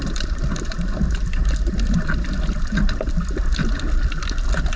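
Underwater sound through a submerged camera: a steady, muffled low rumble of water with scattered short clicks and crackles.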